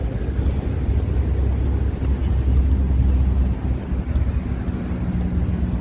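Wind buffeting the microphone with a heavy low rumble, over the steady rush of surf. A low steady hum sets in about five seconds in.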